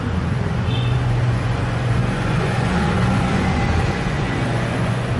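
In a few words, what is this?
traffic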